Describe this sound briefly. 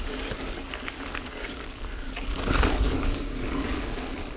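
Niner Jet 9 RDO full-suspension mountain bike riding a dirt singletrack: steady tyre rolling noise on packed dirt, with the bike rattling and a few sharp knocks over bumps and roots.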